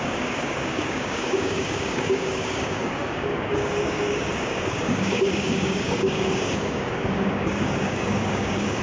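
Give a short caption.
Fully automatic foil transfer machine running with a steady mechanical noise.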